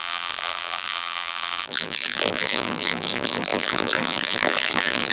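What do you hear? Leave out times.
A plastic snack packet crinkling and tearing in the hands.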